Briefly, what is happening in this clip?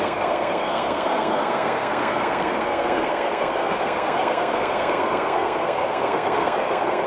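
Meter-gauge intercity train passing close by, hauled by an EMD GT18LA-2 diesel-electric locomotive.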